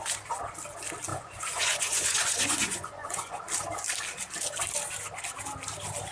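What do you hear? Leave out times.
Clear plastic bag crinkling and rustling in uneven bursts as hands squeeze and knead it, crushing the bait ingredients inside.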